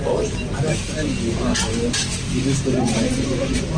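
Indistinct background voices with three sharp clinks of dishes or cutlery, two around the middle and one near the end.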